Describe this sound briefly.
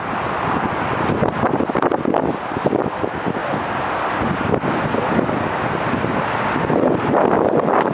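Mercury Marauder's 4.6-litre V8 running as the car drives slowly up across the lot, a low rumble under heavy wind noise on the microphone.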